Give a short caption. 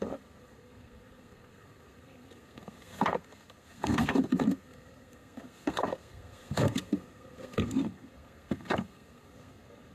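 Honeybees buzzing in short passes close to the microphone, mixed with irregular sharp clicks and knocks.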